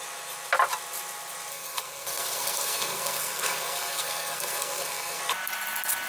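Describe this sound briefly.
A flat paint brush working a green gel over an aluminium tool cover.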